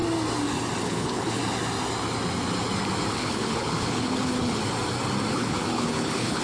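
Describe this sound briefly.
Mitsubishi Pajero 4WD's engine revving up and down as it pushes through deep mud, over a steady hiss of mud and water splashing from the spinning wheels.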